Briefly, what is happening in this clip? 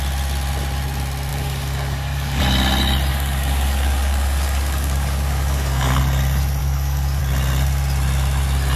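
Diesel engines of a small Komatsu D20A crawler dozer and a dump truck running steadily, a low drone throughout.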